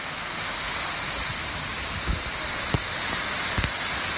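Ocean surf breaking and washing up on a sandy beach, a steady rushing wash, with a few low thumps of wind on the microphone.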